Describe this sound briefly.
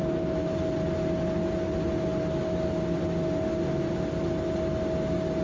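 Steady drone of a towboat's engines and machinery, a constant hum holding one pitch over an even rumble that does not change.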